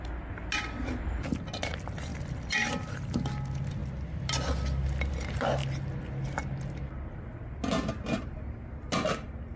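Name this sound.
cleaver chopping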